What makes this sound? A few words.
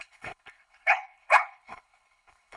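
dog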